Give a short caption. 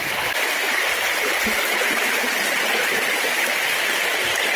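Shallow stream flowing over stones, a steady even rush of water.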